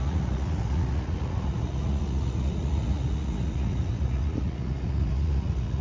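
Steady low rumble of a running vehicle, with indistinct voices underneath.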